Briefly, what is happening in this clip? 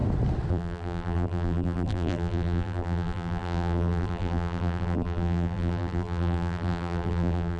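Steady wind buffeting a bike-mounted camera's microphone while a road bike is ridden at about 15 to 25 mph, with a few faint clicks.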